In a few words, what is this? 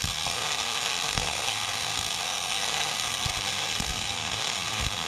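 welder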